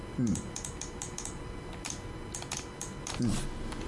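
Irregular light clicking of a computer keyboard being typed on, about a dozen clicks. A man murmurs a short 'um' twice, near the start and near the end.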